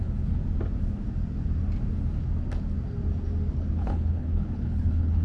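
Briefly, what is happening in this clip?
Street traffic with the steady low hum of an idling motor vehicle engine close by.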